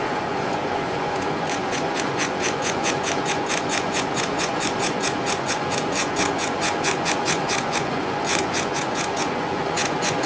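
A small enamel sifter being rasped along its ridged wire handle, a fast, even run of ticks about five a second that shakes black vitreous enamel powder through the mesh onto copper. The ticking starts about one and a half seconds in and breaks off briefly twice.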